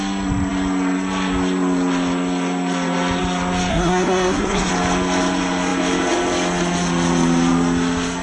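Radio-control model Extreme Flight Edge 540T's motor and propeller droning steadily overhead at one even pitch, which shifts slightly about two-thirds of the way through.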